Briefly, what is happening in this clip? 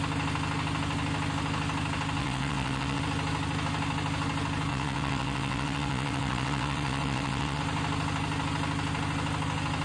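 25 HP diesel engine of a small hydraulic water well drilling rig running steadily while it drills.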